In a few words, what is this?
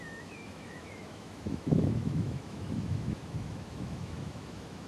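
outdoor ambience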